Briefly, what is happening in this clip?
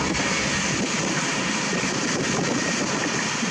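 Hydraulic excavators running while loading screened gravel and sand, with a constant rattling and scraping of stones against steel buckets and a dump truck bed.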